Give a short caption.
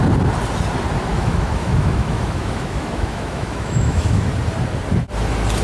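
City street background noise: a low traffic rumble with a few faint short clicks.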